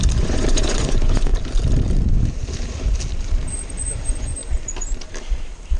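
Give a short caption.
Mountain bike riding a muddy single-track trail: wind buffeting the microphone and a low rumble, with scattered clicks and rattles.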